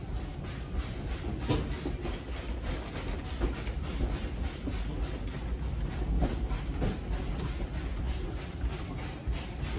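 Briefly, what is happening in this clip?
Ride noise inside a wooden two-foot-gauge passenger coach on the move behind a steam locomotive: a steady low rumble of wheels on the rails with a fast, even beat.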